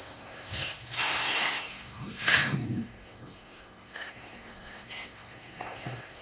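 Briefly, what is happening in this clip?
Insects droning in a steady, high-pitched chorus, with a few brief soft noises over it.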